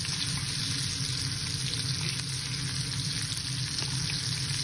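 Ribs frying in bubbling butter in a cast-iron grill pan: a steady sizzling hiss, with a steady low hum underneath.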